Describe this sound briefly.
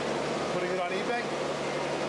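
Steady, loud mechanical noise with a constant low hum, like machinery or ventilation running in a workshop.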